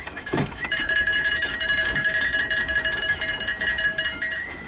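A trilling call whistle blown in one long blast of about four seconds, ending with a short drop in pitch. It is the signal calling young racing pigeons back into the loft.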